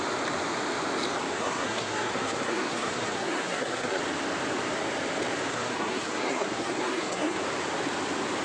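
Water of a small waterfall rushing steadily and loudly, an even noise with no change.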